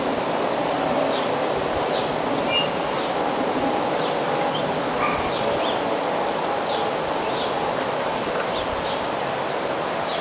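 Steady outdoor hiss of a summer field with a faint insect buzz, and scattered short, high bird chirps.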